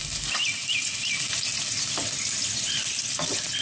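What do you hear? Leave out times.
Sliced onions sizzling faintly in hot oil with mustard seeds in a nonstick wok, with scattered sharp crackles.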